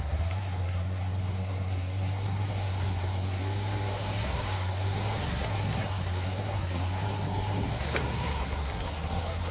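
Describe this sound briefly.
ATV (quad bike) engine running under load while ploughing through deep snow, its note rising and falling with the throttle.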